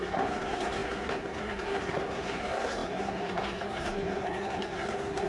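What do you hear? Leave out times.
Fridja vertical slow (masticating) juicer running with a steady motor hum as its auger grinds produce pushed down the chute.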